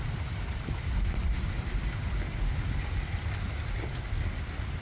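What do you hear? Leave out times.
Rain falling steadily onto standing floodwater and soaked grass, with faint scattered drop ticks, under a low, uneven rumble of wind on the microphone.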